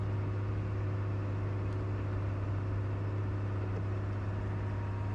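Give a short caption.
Engine of a 1998 Bombardier BR-160 snowcat running at a steady, unchanging pitch with a strong low drone as the machine pushes snow with its front blade.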